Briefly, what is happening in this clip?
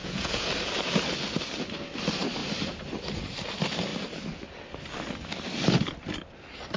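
Snowcaster wheeled snow pusher's 36-inch blade scraping along a concrete sidewalk through a thin layer of snow as it is pushed on its wheels, with a few short breaks.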